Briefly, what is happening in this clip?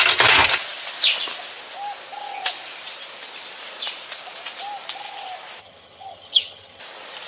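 Split bamboo slats knocking, clattering and rustling as they are handled and laid in a treehouse floor and wall, in quick irregular clusters.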